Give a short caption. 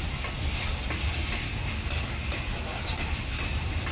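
A long freight train's cars rolling past. There is a steady low rumble of steel wheels on rail, with frequent clicks and clacks as the wheels cross the rail joints.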